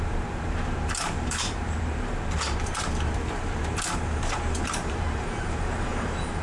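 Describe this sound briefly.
Container crane machinery running with a steady low hum while a container is lowered into a ship's hold.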